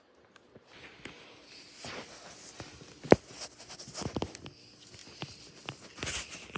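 Close rustling, scuffing and light clicks as a bull terrier in a shirt moves up against the microphone, starting about half a second in, with one sharp click about three seconds in.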